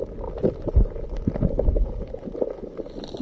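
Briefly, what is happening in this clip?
Underwater sound from a camera held while snorkeling: water gurgling and rumbling around the housing, with scattered sharp clicks and crackles.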